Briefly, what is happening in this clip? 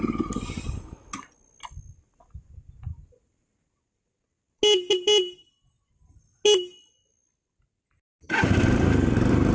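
Motorcycle engine running as the bike rides along a rough dirt track.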